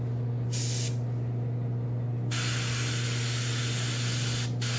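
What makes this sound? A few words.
airbrush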